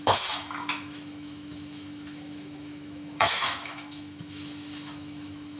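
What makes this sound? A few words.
pot lid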